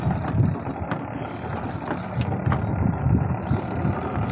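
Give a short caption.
Spinning reel ratcheting and clicking as a hooked fish is fought on the line, over a steady low rumble.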